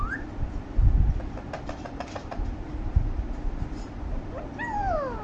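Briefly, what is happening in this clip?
Alexandrine parakeet whistling: a few short chirps, a rising whistle.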